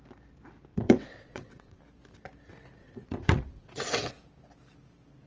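A stack of comic books being pressed and settled into a cardboard box laminated with clear plastic: a few knocks and taps, the sharpest about a second in and another about three and a half seconds in, with a short rustling scrape of paper and plastic around four seconds.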